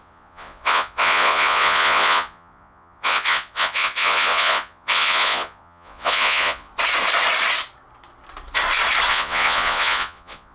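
Can of compressed air duster sprayed in repeated hissing blasts, some short puffs and some held for a second or more, blowing dust off the circuit boards and cooling fans of an opened plasma TV.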